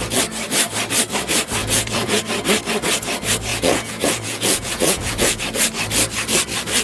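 Large Japanese pull saw crosscutting a dry, seasoned Douglas fir 6x6 by hand in fast, even strokes.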